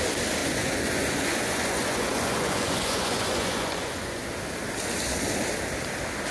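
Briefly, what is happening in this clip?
Sea waves breaking and washing up the beach in a steady surging rush that swells and eases, with wind on the microphone.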